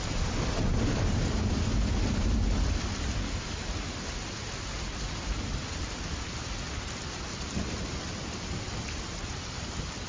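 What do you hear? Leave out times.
Steady rain falling.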